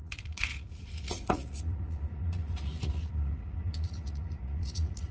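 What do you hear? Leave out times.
Thin silver craft wire being folded and pulled straight through the fingers on a cutting mat: scattered light clicks, scrapes and metallic clinks.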